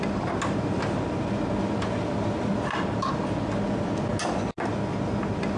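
About five faint, sharp clicks and taps, a second or so apart, from hands handling power cables and plastic cable guides on a telecom equipment cabinet, over a steady low hiss. The sound cuts out for an instant about four and a half seconds in.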